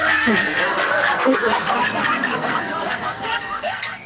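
Several people laughing together, a steady tangle of overlapping laughs and snickers that dies down near the end.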